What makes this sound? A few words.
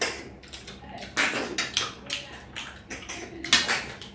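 dishes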